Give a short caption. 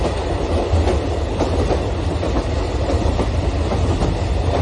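Large-scale model train, a DF4D locomotive hauling a long rake of passenger cars, running on its track: a steady rumble and clatter of wheels over the rails.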